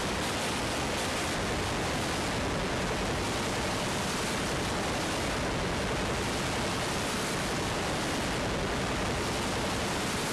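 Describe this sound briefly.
Very loud, steady, distorted static-like noise filling every pitch evenly, with no recognisable source.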